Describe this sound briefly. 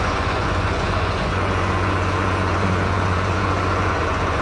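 Swaraj 735 XT tractor's three-cylinder diesel engine idling steadily.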